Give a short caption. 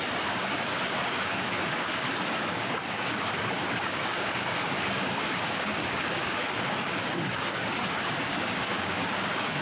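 Rocky stream rushing over boulders: a steady, loud rush of water.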